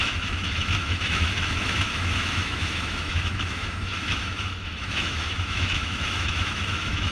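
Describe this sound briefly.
Motorcycle engine running steadily at cruising speed, heard under heavy wind rushing over the microphone.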